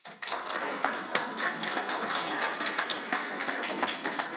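A small audience clapping, starting under half a second in.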